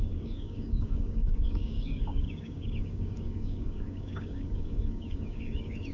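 Birds calling and chirping, many short rising and falling calls overlapping one another, over a low, uneven rumble.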